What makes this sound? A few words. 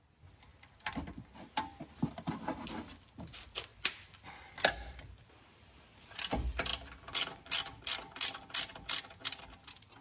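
ratchet wrench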